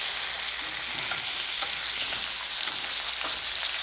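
Flour-dredged chicken breasts frying in a stainless steel skillet: a steady sizzle with a few faint clicks, as the pieces are turned with metal tongs.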